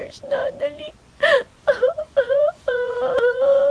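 A woman fake-crying: a run of short whimpering sobs, then a long held wailing note from about three seconds in. A single sharp click sounds near the end.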